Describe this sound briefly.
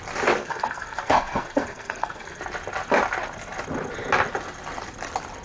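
Handling and opening of Funko Mystery Mini packaging: irregular rustling and crinkling of the small box and blind bag, with scattered sharp clicks and taps as the little vinyl figures and boxes are handled.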